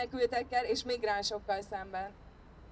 Demonstration for Ahmed, Budapest - Demonstration Speeches for Ahmed
There are three contributions on Hungarian and English: by the Migrant Solidarity Group of Hungary, by Amnesty International and by Arpad Shilling, a director from Budapest.